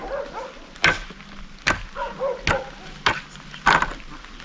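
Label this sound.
shovel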